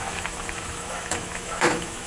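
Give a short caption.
Metal spatula stirring and scraping in a metal wok of boiling broth with pork and shrimp, mixing in salt just added. There are sharp, irregular clanks of the spatula against the pan, in clusters, over a steady faint bubbling hiss of the broth.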